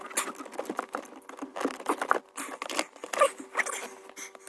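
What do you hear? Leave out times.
Close-up handling noise from hands working plastic trim and wiring under a car's dashboard: irregular small clicks, scrapes and rustles.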